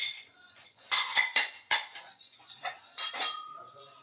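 Crockery and cutlery clinking and knocking: a quick run of sharp knocks about a second in, then a few more near the end, one leaving a brief ringing tone.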